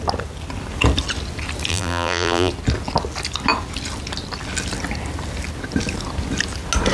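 Chewing and wet mouth sounds of people eating rice and curry, with a few sharp clicks, including a louder burst near the middle and another near the end.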